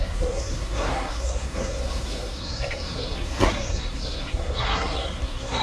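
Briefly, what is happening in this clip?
Kung fu footwork on a sandy dirt path.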